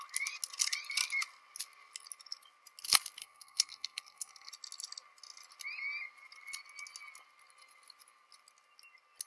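Metal bar clamps on a glued-up wood assembly being adjusted and tightened: scattered clicks and rattles from the clamp jaws and handles, with one sharper knock about two and a half seconds in, over a faint steady whine.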